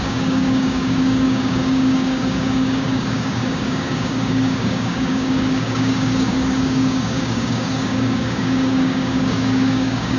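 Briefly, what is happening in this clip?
Steady hum and hiss of an LRT-2 light rail car's air conditioning while the train stands at a station.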